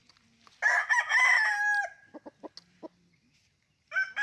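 A rooster crows, a call of over a second that ends on a held note. A few short low clucks follow, and a second crow begins near the end.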